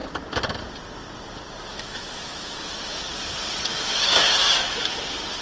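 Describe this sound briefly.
Steady background noise inside a car stopped on a wet street.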